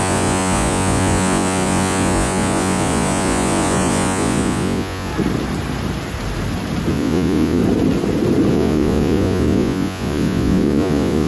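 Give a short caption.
Muddy floodwater rushing through a flooded desert river channel.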